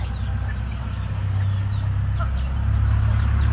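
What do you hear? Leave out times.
Countryside dawn ambience: a steady low rumble under faint scattered bird calls, among them a distant rooster crowing.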